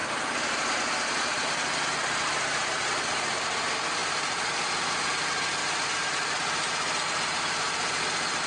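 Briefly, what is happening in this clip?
Wood-Mizer LT15 band sawmill.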